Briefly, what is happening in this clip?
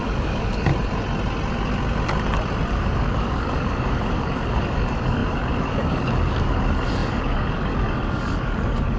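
Steady road and engine noise of a car being driven.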